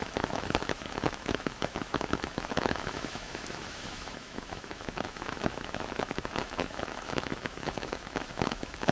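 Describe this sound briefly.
Heavy rain falling through a forest: a dense, steady patter of countless drops.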